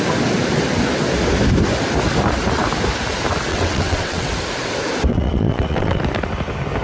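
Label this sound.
noise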